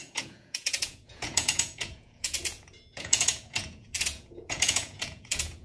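Manual chain hoist being hauled by its hand chain to raise a hanging engine: bursts of rapid ratchet clicks and chain rattle, about one burst each second, stopping near the end.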